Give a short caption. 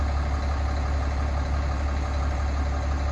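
Fire engine pumper's engine idling steadily with a deep, even hum.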